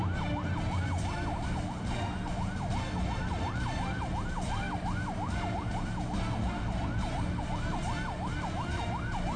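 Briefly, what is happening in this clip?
Patrol-boat siren in a rapid yelp.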